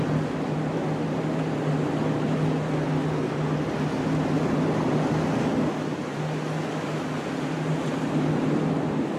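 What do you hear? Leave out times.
Steady low hum of a container ship's machinery under a constant rush of wind and sea.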